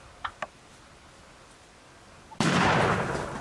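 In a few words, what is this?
shotgun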